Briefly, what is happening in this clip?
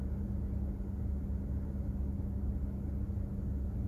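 Container ship's engine and machinery heard aboard while under way: a steady deep rumble with a constant low hum.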